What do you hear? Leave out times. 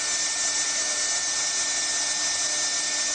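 CNC router spindle running at speed while its bit carves a relief pattern into wood: a steady whine over a constant high hiss of cutting.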